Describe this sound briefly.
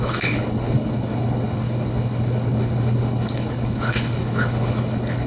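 A person biting and chewing a raw apple.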